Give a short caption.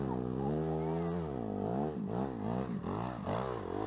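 Dirt bike engine running at a steady pitch.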